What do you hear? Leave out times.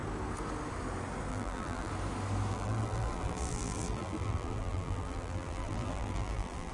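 Steady road traffic noise.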